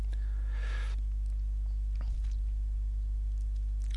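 Steady low electrical hum with a few faint overtones, with a brief faint hiss about half a second in and a few faint ticks.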